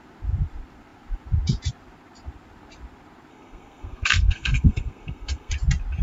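Computer keyboard keys clicking in short quick runs as a word is typed, over dull low thuds; the longest thud comes near the end.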